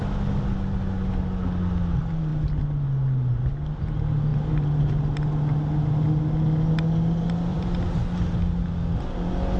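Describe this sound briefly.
Car engine heard from inside the cabin on a track lap, its pitch climbing under acceleration and falling off under braking, with several quick drops as the gears change. Road and wind noise run underneath.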